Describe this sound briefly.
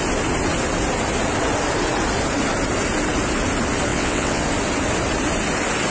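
Violent inflow winds of an F4 tornado blowing in a loud, steady rush with no let-up.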